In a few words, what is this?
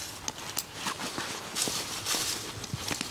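buckle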